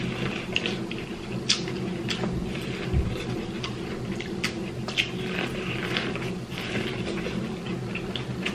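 Two people biting and chewing corn on the cob, their teeth stripping the kernels in many short, irregular crunches and clicks. A steady low hum runs beneath.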